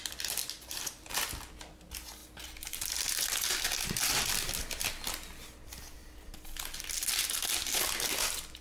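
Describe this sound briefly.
Foil wrappers of Panini Mosaic Football hobby card packs being torn open and crinkled by hand.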